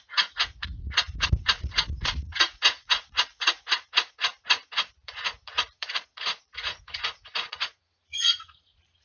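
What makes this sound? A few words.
metallic clicking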